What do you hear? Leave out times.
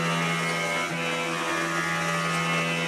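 CNC vertical milling machine spindle running with the tool cutting the part under flood coolant.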